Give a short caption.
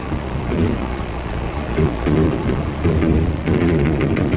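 A car driving over a rough, muddy dirt track, heard from inside: a steady low rumble of engine and tyres with frequent knocks and rattles from the body jolting over the ruts.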